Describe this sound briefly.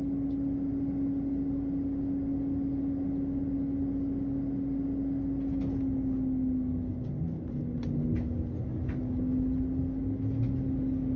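ZiU-682G trolleybus heard from inside the passenger cabin: a steady hum while it stands.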